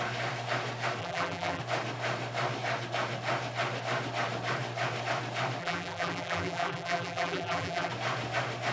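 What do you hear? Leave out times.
Miele W3033 front-loading washing machine starting to drain and spin. After a click, a steady low hum and a rasping swish start together.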